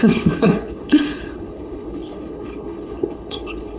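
A person quietly chewing a mouthful of soft spaghetti squash casserole, with a faint click about three and a half seconds in.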